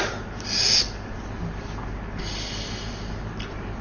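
A man sniffs briefly through his nose about a second in, then breathes out softly a couple of seconds later, over a low steady hum.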